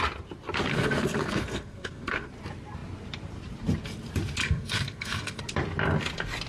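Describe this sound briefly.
Kitchen food-prep sounds: plastic food packaging rustling and crinkling in several long stretches, with many sharp taps and clinks of food and utensils on a steel tray and a wooden cutting board.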